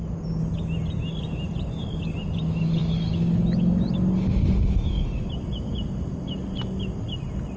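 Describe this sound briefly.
Outdoor pond-side ambience: insects trilling steadily.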